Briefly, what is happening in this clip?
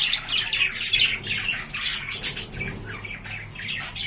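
A flock of budgerigars chattering, with a dense, continuous stream of short squawks and chirps from many birds at once.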